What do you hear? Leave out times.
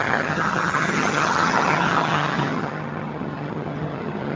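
Road and wind noise of a car driving, picked up by a camera mounted outside the car, with wind buffeting the microphone.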